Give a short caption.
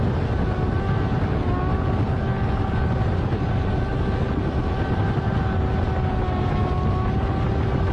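Motorcycle engine holding a steady high note with wind rush at highway speed.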